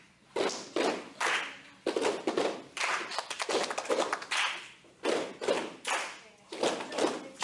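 An irregular series of sharp knocks and taps, roughly two a second, each ringing briefly.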